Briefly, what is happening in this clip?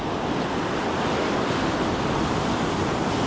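Ocean surf breaking and washing up the sand, swelling and easing wave by wave, with wind buffeting the microphone.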